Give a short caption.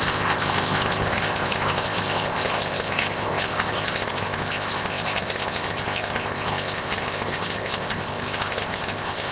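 Steady trickle and splash of an aquarium's circulating water.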